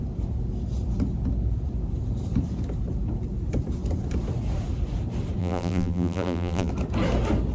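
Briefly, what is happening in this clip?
Typing on a computer keyboard: an irregular run of soft key clicks over a steady low hum.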